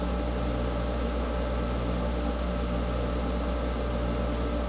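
Steady low electrical hum over a constant hiss, with no other events: the background noise of the recording setup.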